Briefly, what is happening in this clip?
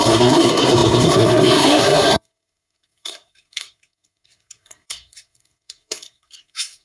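Benchtop drill press running steadily.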